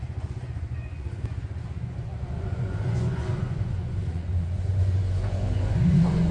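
Low rumble of motor traffic, swelling and growing louder from about three seconds in, with a brief louder engine note near the end.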